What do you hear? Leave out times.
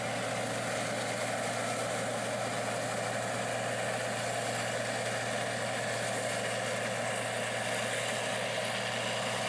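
Gleaner R60 combine running steadily at a constant speed, a continuous even engine drone with no change in pitch or load.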